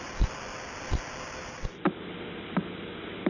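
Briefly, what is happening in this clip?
Radio signal of pulsar B0329+54, recorded with the Lovell Telescope at Jodrell Bank and played as audio.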